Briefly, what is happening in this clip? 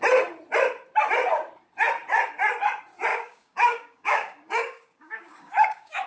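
A small aspin (Filipino native dog) barking in quick, repeated play barks at larger dogs: a fast run of about five barks, a short pause.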